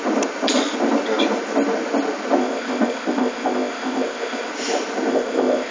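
Doppler audio of a 16-week fetal heartbeat from a Siemens ultrasound machine's speaker: a rapid, rhythmic whooshing pulse.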